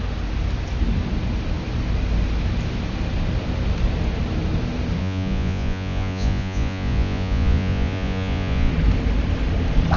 LLuvia gotas terraza
grabación después de un día de lluvia
gotas, lightning, lluvia, rain, raindrops, raining, Terrace, terraza, thunder, thunderstorm, ver, weather